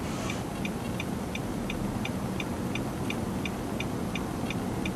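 Turn-signal indicator ticking steadily in the quiet cabin of a Nissan Note e-POWER stopped in traffic, about three ticks a second over a faint low hum.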